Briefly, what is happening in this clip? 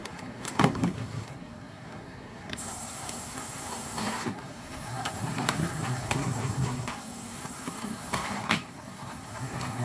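Battery-powered toy steam locomotive running, its small geared motor and drive wheels whirring, with clicks and knocks now and then.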